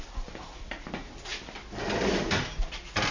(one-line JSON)
{"title": "Saint-Nazaire, France - Ambiance à l'Atelier (OMJ)", "date": "2015-10-27 15:40:00", "description": "Clément, Etan, Juliette, Shanonn, Blandine et Stéphane vous invitent à découvrir l'ambiance conviviale qui règne à l'Atelier de l'Office municipal de la Jeunesse.", "latitude": "47.29", "longitude": "-2.26", "altitude": "22", "timezone": "Europe/Paris"}